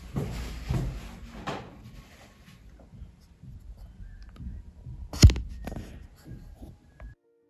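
Household room noise: soft knocks and handling rustles over a low rumble, with one sharp knock about five seconds in. The sound cuts off suddenly shortly before the end.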